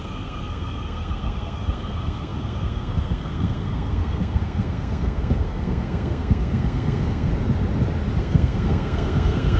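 South Western Railway Class 444 Desiro electric multiple unit pulling out of a station: the rumble of its wheels on the rails grows steadily louder as it gathers speed, with steady high electric whines from the traction equipment, a new one starting near the end.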